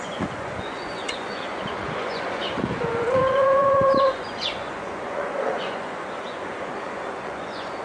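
A domestic hen pecking at food on dry soil, with a few soft knocks of its beak, and one drawn-out, steady call from a hen lasting about a second, starting about three seconds in. Small wild birds chirp faintly in the background.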